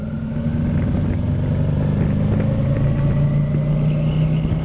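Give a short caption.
Motorcycle engine running under way with wind rushing over the microphone.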